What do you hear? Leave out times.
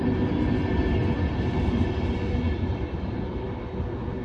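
VR Sr2 electric locomotive hauling an InterCity train of double-deck coaches as it pulls into a station.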